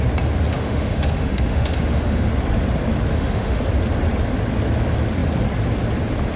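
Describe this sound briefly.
Steady rushing noise with no words, dotted with a few sharp clicks.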